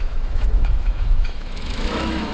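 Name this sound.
metal strap hardware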